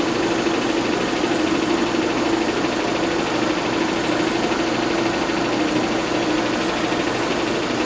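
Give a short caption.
Bell & Howell 122 LR 8mm film projector running at its highest speed: a steady mechanical whir with a constant low drone.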